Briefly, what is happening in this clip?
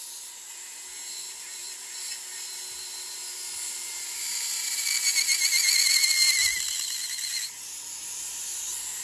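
Handheld rotary tool spinning a small burr against a piece of walrus ivory.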